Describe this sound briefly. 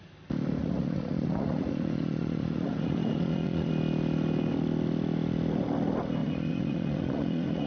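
Motorcycle engine running as the bike is ridden, heard from the rider's seat.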